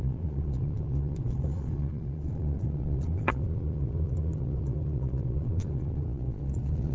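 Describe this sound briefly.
Scattered small clicks and taps of a screwdriver, screws and brass parts as a clock movement is put back together, over a steady low hum.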